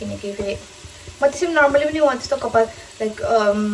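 A woman's voice in short phrases, about one and a half seconds in and again near the end, with a quieter gap near the first second.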